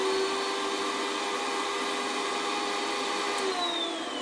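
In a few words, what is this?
vacuum motor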